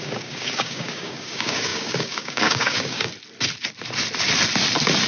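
Plastic bubble wrap crinkling and rustling as hands rummage through it among polystyrene packing peanuts, a dense crackle that drops briefly a little past halfway.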